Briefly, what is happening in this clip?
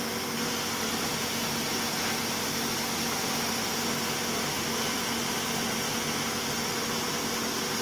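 Cattle-feed mill machinery running steadily: a 40 HP pulverizer grinder and its conveyors give a constant mechanical hum with a few steady tones. It grows louder.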